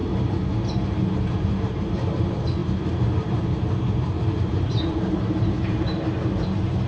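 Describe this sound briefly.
Steady hum of a running press machine, with a few sharp metallic clicks.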